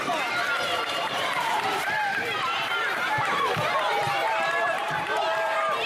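Many children shouting and cheering at once, their voices overlapping, with the thuds of running feet on the hall floor.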